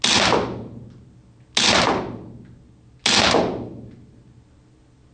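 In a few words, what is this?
airsoft gun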